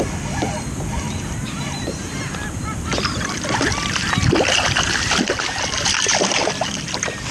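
Hooked spotted seatrout splashing and thrashing at the water's surface beside a kayak as it is reeled in. The splashes come as a run of short, sharp bursts from about three seconds in, with the sharpest one near the middle.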